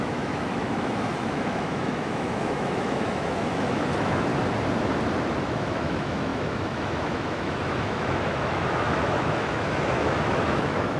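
Large ocean waves breaking, a steady rush of surf and whitewater with no distinct single crash.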